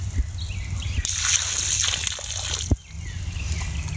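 Water tipped out of a small plastic cup, splashing and trickling into shallow pond water for about a second and a half, ending in a sharp knock.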